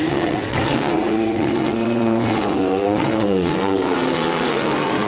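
Renault turbocharged V6 of a Lotus Formula One car running and being revved, its pitch dipping and rising several times in the second half as the car pulls away.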